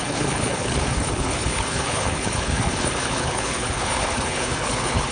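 Airbus EC135 T2+ helicopter with twin Turboméca Arrius 2B2 turboshaft engines climbing away just after take-off: a loud, steady rush of rotor and engine noise with a low pulsing underneath.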